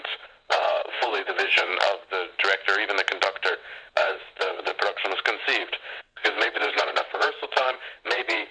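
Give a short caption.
Speech only: a voice talking continuously in short phrases, sounding thin and narrow like a phone line.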